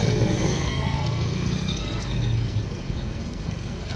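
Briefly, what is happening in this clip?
Street traffic running steadily.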